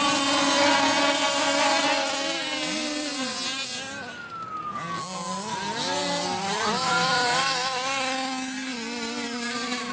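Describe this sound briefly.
Several gas-powered large-scale RC cars, Losi minis and HPI Baja 5Bs with small two-stroke engines, racing together: the engines rev up to a high whine and drop back again and again as the cars accelerate and ease off, their pitches overlapping.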